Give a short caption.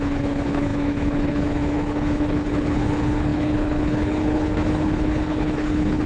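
Suzuki GSX-R 750's inline-four engine pulling at highway speed, heard from the rider's seat over steady wind and road noise.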